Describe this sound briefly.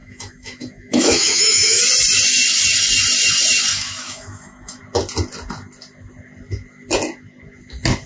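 Light clicks and taps of small hand tools working on a tablet.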